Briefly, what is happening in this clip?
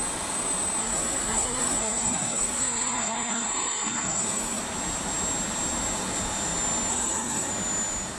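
Turbine engine of a CARF Models Mephisto RC jet.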